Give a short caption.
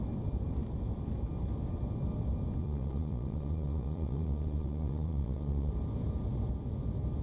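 Steady cabin noise inside an Embraer E175 jet on its descent to land, a loud, even, low rush of airflow and engines with a faint steady high whine on top.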